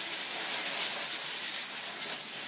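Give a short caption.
Thin plastic shopping bag crinkling and rustling as a cat moves and struggles inside it.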